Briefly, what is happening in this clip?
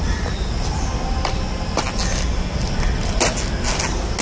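Skateboard on smooth concrete: sharp wooden clacks of the tail popping and the board and wheels slapping down as a trick is tried.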